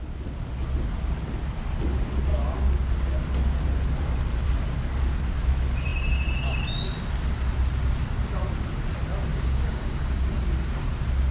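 Outdoor ambience: a steady low rumble of wind on the microphone, with faint background voices. A short, high chirp sounds about six seconds in.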